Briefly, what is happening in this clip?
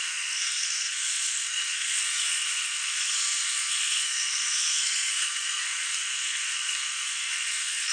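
Arm-mounted marble polishing machine, its spinning pad grinding over a wet Ziarat marble slab as a steady, hissing scrape.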